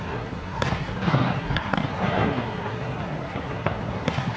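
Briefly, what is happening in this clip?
Fireworks display.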